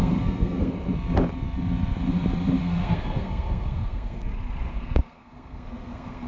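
Honda 30 hp four-stroke outboard engine running with its leg in a bucket of water, being tested after its float bowls were drained. The engine note falls about three seconds in, and after a sharp click a couple of seconds later a quieter, steady hum carries on.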